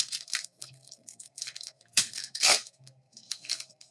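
Foil trading-card pack wrappers crinkling and tearing as packs are ripped open by hand: a run of short, irregular rustles, loudest a little past two seconds in.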